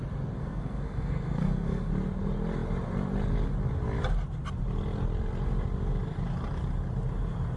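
Car driving at low speed, its engine and tyre noise heard from inside the cabin, the engine note shifting as it speeds up and eases off. A couple of brief clicks come about four seconds in.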